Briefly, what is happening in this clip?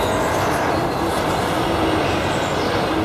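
Steady outdoor background noise, with small birds chirping now and then.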